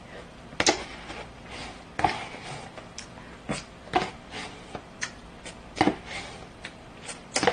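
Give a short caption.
Metal spoon scraping and clicking against the inside of a paper ice cream tub in faint, scattered short strokes, scraping the last of the ice cream out of the nearly empty tub.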